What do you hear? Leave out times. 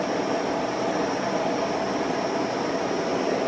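Film projector running: a steady mechanical whir with a constant whine, unchanging throughout.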